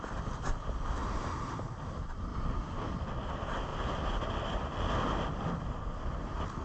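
Skis sliding and scraping over snow on a downhill run, a steady rushing hiss mixed with wind buffeting the microphone, growing a little louder toward the middle. One sharp knock about half a second in.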